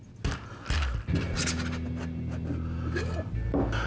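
Stainless steel cocktail shaker tins being opened: two sharp metallic knocks about half a second apart as the seal of the shaker is broken, then light handling and a clink near the end as the separated tins meet the bar.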